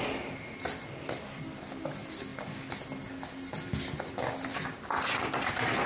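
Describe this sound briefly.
A sheet of paper being handled, folded and creased by hand on a hard surface.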